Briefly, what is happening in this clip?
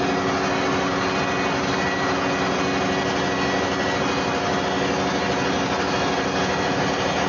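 Standby diesel generator set running steadily off-load, a loud even engine drone with a steady high whine on top; it is up to voltage and frequency (417 V, 50 Hz) but supplying no power.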